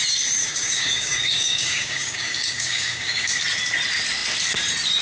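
A large flock of blackbirds calling together, a dense chatter of many short high chirps, loudest at the start. A single sharp click about four and a half seconds in.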